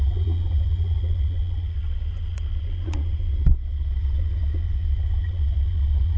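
Water sloshing in a catfish tank over a steady low hum, with one loud knock about three and a half seconds in.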